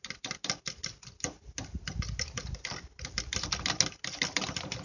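Eggs being beaten in a bowl with a utensil: quick, rapid clicks as it strikes the side of the bowl, about seven a second.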